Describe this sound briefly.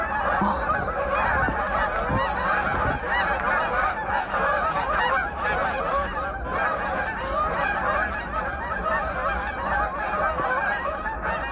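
A large flock of geese honking, many calls overlapping in a continuous chorus that grows steadily louder.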